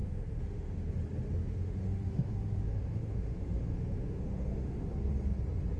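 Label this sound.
vehicle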